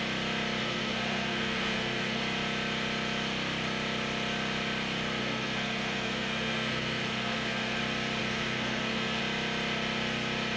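Small gasoline engine running steadily at constant speed, belt-driving a homemade welding generator, with no change in pitch or level.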